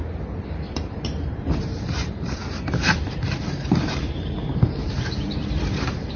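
Pieces of raw lamb tail fat being pushed together by hand on a wooden cutting board, a few soft knocks over a low outdoor rumble.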